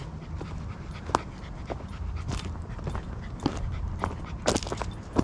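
A cocker spaniel panting in the heat, with a few faint short ticks scattered through.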